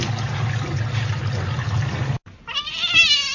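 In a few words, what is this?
tap water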